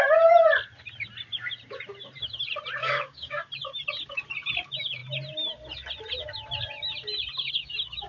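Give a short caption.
A flock of 21-day-old chicks, white and local (baladi) breeds, peeping continuously in rapid high chirps.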